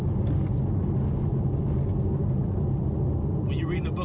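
Steady low road rumble inside a car cruising at highway speed, tyre and engine noise at an even level.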